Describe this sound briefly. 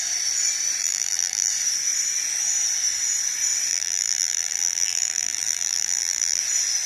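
Rainforest insect chorus: a steady, unbroken high-pitched drone with a hissing wash beneath it.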